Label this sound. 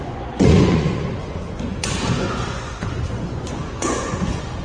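badminton racket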